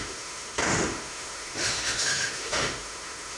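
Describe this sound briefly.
Dishes, pots and cutlery clinking and clattering as they are handled in a kitchen sink.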